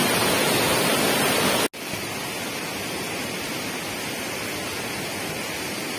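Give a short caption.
Waterfall rushing steadily as a cascade pours into a rock pool.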